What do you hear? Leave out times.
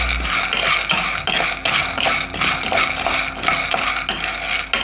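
Raw peanuts dry-roasting in a nonstick kadai, stirred with a wooden spatula: the nuts rattle and scrape across the pan in quick, repeated strokes.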